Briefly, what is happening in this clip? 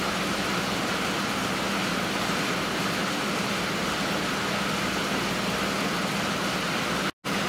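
Steady low mechanical drone over a constant hiss, with an unchanging hum underneath.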